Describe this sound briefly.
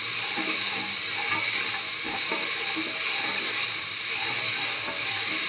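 Chayote, green peas and onions sizzling in hot oil in a steel pressure-cooker pan, a steady hiss, while a spoon stirs them and knocks against the metal now and then.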